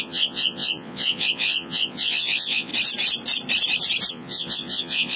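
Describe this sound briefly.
Javan myna nestling begging.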